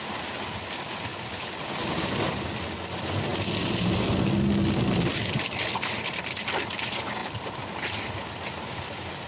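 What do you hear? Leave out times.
Heavy rain pelting a car's roof and windshield, heard from inside the cabin as a dense crackling hiss.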